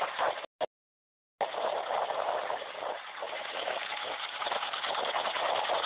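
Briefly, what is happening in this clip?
Royal Enfield Bullet single-cylinder motorcycle running while being ridden, heard as a loud, steady rushing noise with no clear engine beat.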